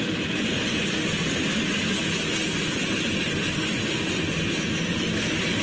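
Freight train cars rolling past, a steady rumble and rush of wheels on rail.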